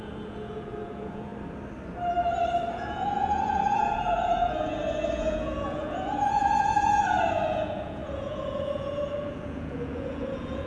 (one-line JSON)
{"title": "Santa Fe, Bogotá, Colombia - Proyeccion de un concierto a fuera de una sala de conciertos.", "date": "2013-05-23 10:10:00", "description": "grancion de una parte de las piezas.", "latitude": "4.61", "longitude": "-74.07", "altitude": "2617", "timezone": "America/Bogota"}